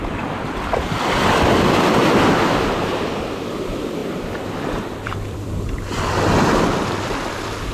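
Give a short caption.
Ocean waves breaking and washing up a sand beach.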